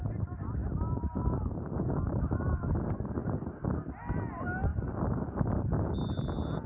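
Players shouting on the field over wind buffeting the microphone. About two-thirds of the way in comes a short, high referee's whistle blast, with a brief second toot at the very end.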